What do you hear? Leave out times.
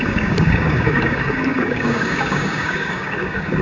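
Scuba diver breathing underwater through a regulator.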